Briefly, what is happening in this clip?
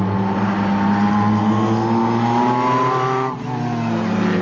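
Racing touring car engines accelerating hard past the track: the engine note climbs with the revs and drops at each gear change, over a run of short clips that cut from car to car.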